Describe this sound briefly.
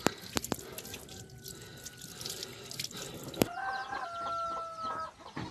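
A stream of water splashing over a plucked chicken as it is washed by hand, with a few sharp drips and knocks.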